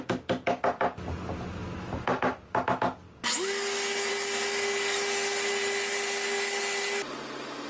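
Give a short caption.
A wooden mallet taps dark wooden stitch keys into a walnut slab, in quick runs of four to six sharp taps.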